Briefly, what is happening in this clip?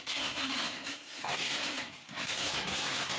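Steel cable of a 15-foot drum drain auger scraping and rattling as it is pulled out of the plastic drum by hand, in irregular strokes with short pauses.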